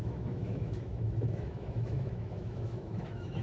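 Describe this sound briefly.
JR West 103 series electric train standing still, its underfloor equipment giving a steady low hum.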